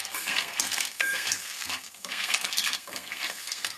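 Wooden spatula stirring Manila clams, basil and chili in a stainless steel skillet: uneven scraping with clams clicking against the pan, over a light sizzle from the hot pan, with a short high squeak about a second in.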